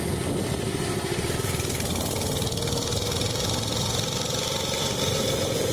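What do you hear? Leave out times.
Mini bike's small engine running while riding, its pitch sinking and climbing several times with the throttle.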